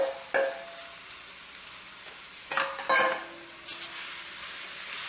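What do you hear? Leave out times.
Shredded chicken sizzling as it is tipped into a hot stainless steel pot of sautéed onion and garlic, with a steady hiss of frying.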